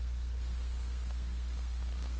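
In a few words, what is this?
electrical hum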